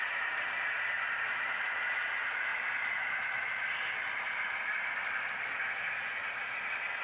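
HO scale model train running on the layout: a steady mechanical hiss from its motor, gearing and wheels on the rails, with a faint low hum underneath.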